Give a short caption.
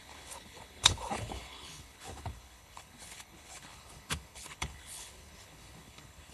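Sharp plastic clicks and knocks of car interior trim being dismantled on a Renault Sandero.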